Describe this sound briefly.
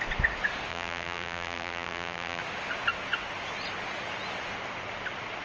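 Caged bird giving short, high chirps.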